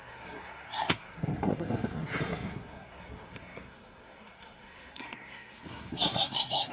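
A pumpkin hurled down onto a concrete walkway, smashing with a sharp crack about half a second in, followed by a splattering crunch as it breaks apart.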